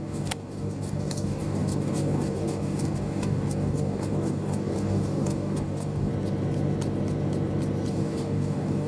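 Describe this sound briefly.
A steady low hum of several fixed tones, with small clicks and scrapes of a screwdriver and plastic parts as a Harting multi-pin connector insert is screwed into its housing.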